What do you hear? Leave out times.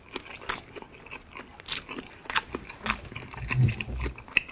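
Close-miked chewing of a mouthful of a Jollibee Aloha Champ burger (beef patty, pineapple ring and cheese): a run of short, sharp wet mouth clicks at an uneven pace.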